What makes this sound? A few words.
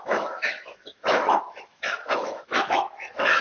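breathing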